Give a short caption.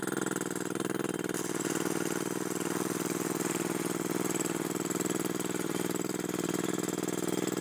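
Pneumatic crawler rock drill running steadily while drilling into rock, an even machine drone with a pitched hum that holds without a break.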